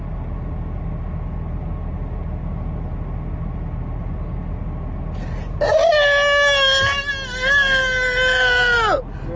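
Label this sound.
cat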